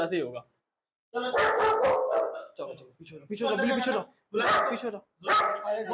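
A dog barking several times in short bouts, the first starting about a second in.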